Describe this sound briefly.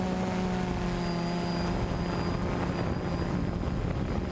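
DJI Phantom 1 quadcopter's motors and propellers whirring in flight, heard from the drone itself.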